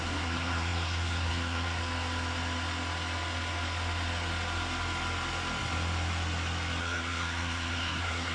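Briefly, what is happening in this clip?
Dual-action machine polisher running steadily with its pad on car paint, working in polishing compound: a continuous motor hum with a high, even whine over it.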